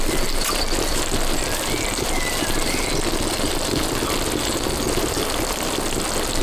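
Thick BBQ bean and brisket stew bubbling in a cast iron Dutch oven over a wood fire, a steady run of small pops and gurgles as it simmers toward done.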